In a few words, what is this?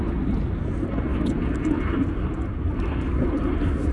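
knife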